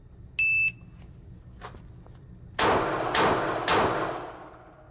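A shot timer beeps once. Then a Ruger LCR revolver fires three .38 Special rounds about half a second apart, each echoing in an indoor range lane.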